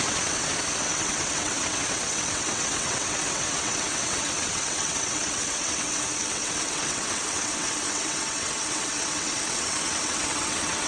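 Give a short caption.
Portable band sawmill running, its band blade cutting lengthwise through a eucalyptus log.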